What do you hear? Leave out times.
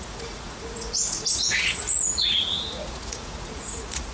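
Common starlings at a feeder.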